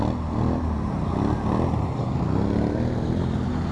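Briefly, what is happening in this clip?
Quad bike (ATV) engines running and revving as the quads wade through a shallow river, with water splashing around them.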